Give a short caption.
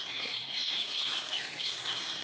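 A flock of rose-ringed parakeets calling: many shrill, overlapping screeches and chirps.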